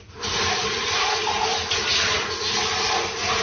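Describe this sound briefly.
Kitchen tap running, water filling a cup.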